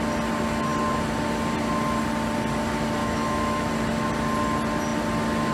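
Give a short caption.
Steady drone of construction-site machinery with several held hums over street traffic noise, a higher whine cutting in and out.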